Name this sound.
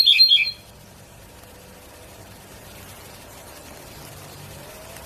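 robin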